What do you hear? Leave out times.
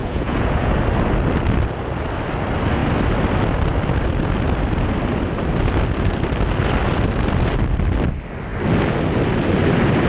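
Loud, steady rush of wind buffeting a skydiver's helmet-camera microphone at the open aircraft door and in freefall, with a few brief dips.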